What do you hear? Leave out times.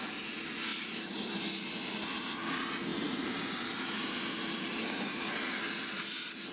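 A drill spinning a carpet brush scrubs car carpet with a steady hiss and a thin high whine.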